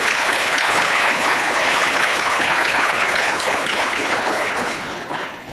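Audience applauding, a steady patter of many hands clapping that fades away near the end.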